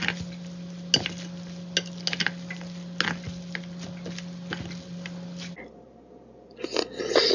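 Utensils tossing noodles in a metal bowl: scattered clicks against the metal over a steady low hum. This stops suddenly, and about a second later comes a louder bite and chewing, the loudest part.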